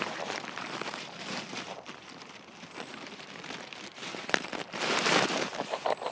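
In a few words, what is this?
footsteps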